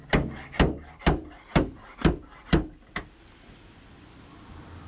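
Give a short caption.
A small hammer taps on a car's steel door skin around a dent that is being pulled out with a stud-welding dent puller.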